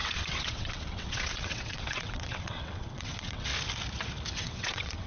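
Split wooden kindling sticks clacking and knocking against each other, in irregular clicks, as they are picked up from a pile and stacked onto a freshly lit, smoking fire lay. A steady low rumble runs underneath.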